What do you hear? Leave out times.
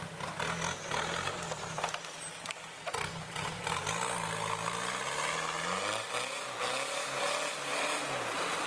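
Diesel 4x4 SUV engine revving up and down, again and again, as the truck claws through deep mud, pouring black exhaust smoke under hard throttle.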